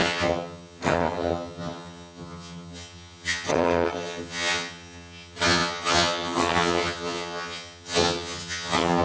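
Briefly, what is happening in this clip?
Wooden boards and metal bar clamps being handled during a glue-up: about a dozen separate knocks and clatters of wood and clamp parts, each dying away quickly.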